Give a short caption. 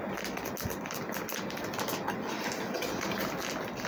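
Plastic packaging crinkling and crackling in the hands as an item is unwrapped, irregular and continuous.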